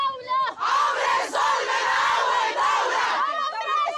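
Protesting women's crowd chanting in call and response. A single high woman's voice calls out, then about a second in many voices shout back together for over two seconds, and a lone voice takes up the call again near the end.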